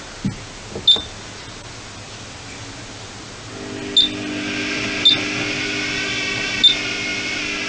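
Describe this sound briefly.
Miele W5000 washing machine control panel giving a short, high beep at each button press, about fifteen beeps at irregular intervals as the menu is stepped through.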